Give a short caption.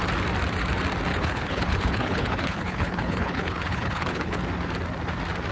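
Wind rushing over the microphone of a moving Bajaj Chetak scooter, over the steady running of its petrol engine at cruising speed.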